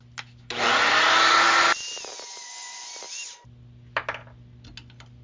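Bench grinder motor spinning up with a rising whine, then a hissing grinding noise, which cuts off sharply about three and a half seconds in. A few light metallic clicks follow.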